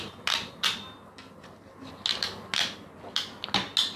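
A small plastic tripod's legs being handled and unfolded: a series of sharp plastic clicks, three in the first second and about six more in the second half.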